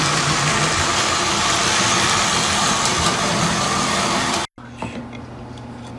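Lionel U.S. Steel 8350 switcher locomotive pulling its freight cars around O-27 tubular track in reverse: a steady electric-motor hum with wheel rumble. It cuts off abruptly a little under four and a half seconds in, then resumes more quietly.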